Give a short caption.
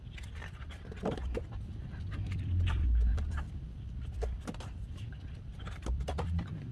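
Pages of a glossy photobook being turned and handled on a table: soft paper rustles and light ticks throughout.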